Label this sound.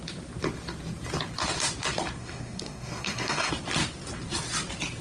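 plastic sleeve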